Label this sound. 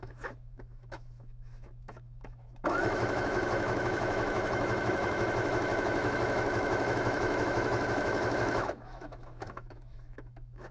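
sewing machine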